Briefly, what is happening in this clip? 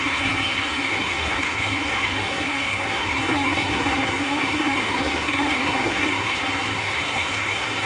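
Milling machine running steadily with an end mill turning in the spindle, machining a square aluminum block held in the vise.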